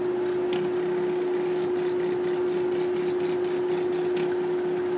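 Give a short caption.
Small stepper motors of a homemade mini CNC machine humming with a steady whine as they step the pen in small increments, with a few faint ticks.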